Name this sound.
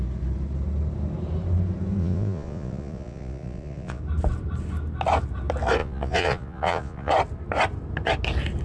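scraping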